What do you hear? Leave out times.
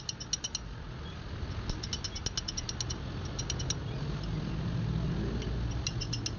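Steady low rumble of motor traffic nearby.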